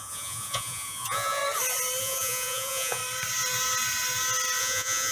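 Small electric motor whining steadily as it turns a screw jack through Meccano gearing, raising the model's retractable roof, with light mechanical rattle. Its tone changes about a second in.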